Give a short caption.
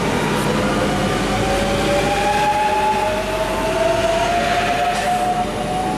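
CP 2200-series electric multiple units: first a steady rumble of the train rolling on the track.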